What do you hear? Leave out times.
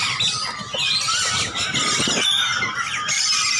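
Staffordshire bull terrier gnawing and chewing a raw meaty bone, a continuous run of wet, crackling chewing and tearing noises.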